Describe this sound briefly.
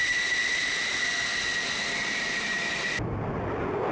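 F-16 fighter jet engine.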